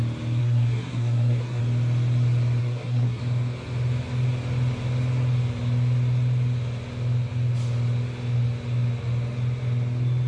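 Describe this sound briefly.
Heavy diesel truck engines labouring under load as one truck tows a loaded Mitsubishi Fuso up a steep incline on a cable.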